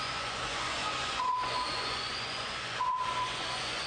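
Radio-controlled GT3 race cars running on an indoor carpet track: a steady hiss from the cars with faint motor whines rising and falling, and two short beeps about a second and a half apart from the lap-timing system as cars cross the line.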